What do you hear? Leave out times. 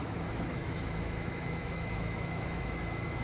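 New York City subway train running on the rails with a steady low rumble.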